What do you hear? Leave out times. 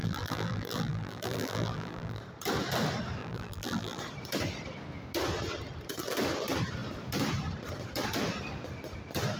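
Mascletà firecrackers going off in a dense, continuous barrage of loud, rapid bangs, with a few short falling whistles among them.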